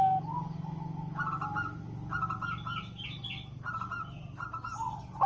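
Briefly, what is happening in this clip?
Zebra dove (perkutut) hen calling.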